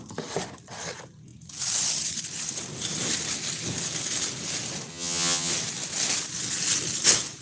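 Thin clear plastic bag crinkling and rustling as it is handled, with a short pause about one and a half seconds in and a sharp crackle near the end.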